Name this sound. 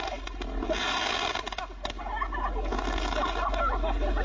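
fireworks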